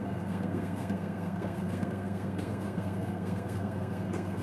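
Steady low room hum with a faint high tone, and a few faint soft taps of sneakers landing on a tile floor during jumping jacks.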